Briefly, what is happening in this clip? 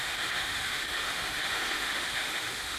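Ford F-650 dump truck's engine running with a few sharp knocks.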